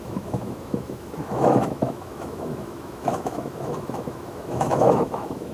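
A PVC pipe fitting worked against a plastic cooler lid by hand: plastic scraping and rubbing on plastic in three short bursts, about one and a half seconds in, halfway through, and near the end.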